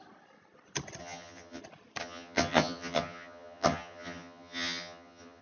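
Computer keyboard typing: a quick run of key clicks, then a few single key presses, as a word is retyped.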